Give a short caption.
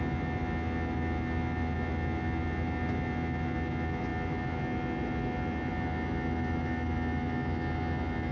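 Airliner cabin noise in flight.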